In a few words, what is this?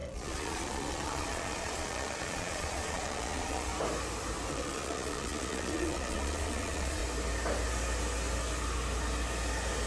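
hair dryer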